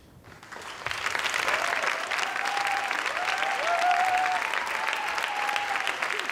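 Audience applauding: clapping starts about half a second in and quickly swells to a full, steady round, with a few voices calling out in the middle.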